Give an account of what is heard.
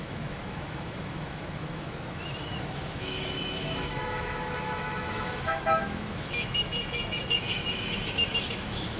Soundscapes > Urban
250806 201202 PH Heavy traffic in Manila
Heavy traffic in Manila. I made this recording from a footbridge, over EDSA (in Manila, Philippines). One can hear lots of vehicles passing by in the humid street, like cars, motorcycles, trucks and jeepneys, as well as horns, and voices of the men calling passengers to ride in their jeepneys. Recorded in August 2025 with a Zoom H5studio (built-in XY microphones). Fade in/out applied in Audacity.
motorcycles, truck, road, horn, motorcycle, Philippines, car, honking, soundscape, ambience, trucks, humid